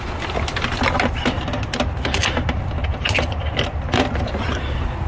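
A power cable and plug being handled at a wall-mounted power strip: a scattered series of light plastic clicks and knocks, the loudest about three and a half seconds in as the plug is pushed into the socket.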